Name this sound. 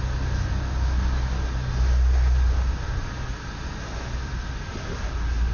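footsteps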